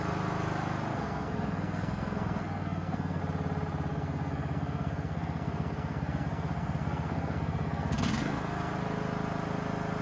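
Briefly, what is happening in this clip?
Craftsman LT1000 lawn tractor engine running on a newly fitted replacement carburetor, just after starting.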